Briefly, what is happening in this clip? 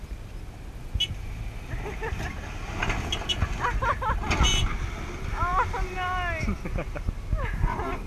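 Four-wheel-drive ute's engine working at crawling speed up a rocky track at a distance, a low steady rumble.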